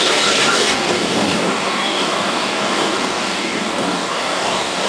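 Steady rushing noise of fire hoses and running pumps, with a loud hiss lasting about the first second.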